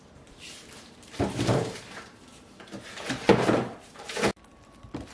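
Plastic bags and vacuum-packed meat rustling and crinkling as they are handled and set into a plastic cooler box. The sound comes in two spells; the second ends suddenly.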